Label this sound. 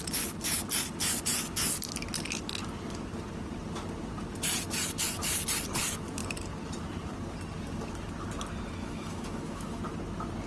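spray can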